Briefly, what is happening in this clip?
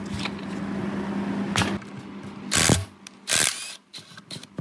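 Ratcheting wrench clicking on the compressor's flywheel pulley bolt.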